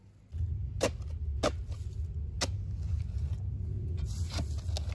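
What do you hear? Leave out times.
A metal shovel digging into soil and stones.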